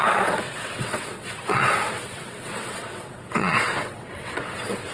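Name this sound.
crying woman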